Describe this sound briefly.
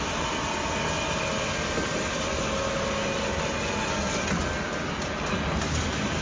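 Shark Ion 750 robot vacuum running steadily, a continuous whir with a faint whine.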